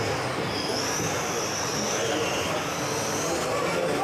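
Radio-controlled cars racing on an indoor track, their motors making a high whine that rises and falls in pitch as they speed up and slow down through the corners.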